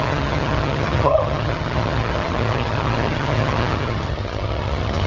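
A swift river running high after heavy rain, a steady rush of water. Wind rumble on the microphone drops away about four seconds in. A brief rising-and-falling cry sounds about a second in.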